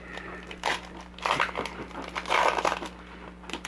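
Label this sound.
foil wrapper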